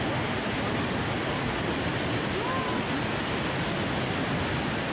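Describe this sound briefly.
Large waterfall plunging into a gorge: a loud, steady rush of falling water. Faint voices of people nearby come through now and then.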